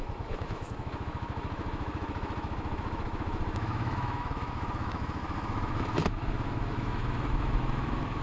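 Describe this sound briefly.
Motorcycle engine running steadily while the bike is ridden.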